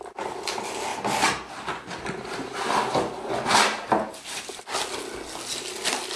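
A cardboard frozen-pizza box being opened and handled: rustling and scraping, with a few sharp knocks against a wooden table as the plastic-wrapped pizza is slid out.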